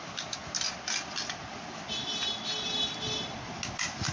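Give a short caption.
Plastic clicks and taps from handling a small rechargeable USB fan's casing and battery compartment cover.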